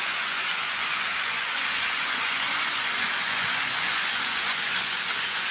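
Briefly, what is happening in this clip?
Lionel O-gauge Pacific steam locomotive and passenger cars running on three-rail track.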